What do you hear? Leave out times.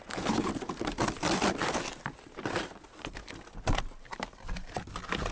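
Packaging crinkling and tearing in irregular rustles as new coil springs are unwrapped from their box.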